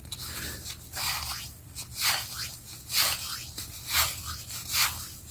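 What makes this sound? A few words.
trading cards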